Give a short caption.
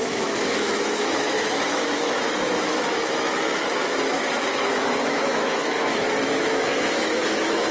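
A pack of modified stock cars racing flat out on an oval, their V8 engines running in a steady, loud chorus whose pitch rises and falls as they lap the track.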